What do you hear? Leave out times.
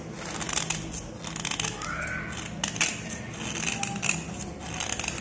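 Snap-off utility knife blade scraping along a slate pencil, an uneven run of short scraping strokes that flake chalky shavings off its surface.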